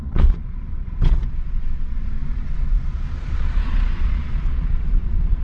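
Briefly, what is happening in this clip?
Car driving on a wet road in the rain, heard from inside the cabin: a steady low rumble of engine and tyres with a faint steady high whine.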